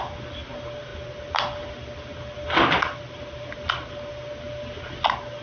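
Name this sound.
slime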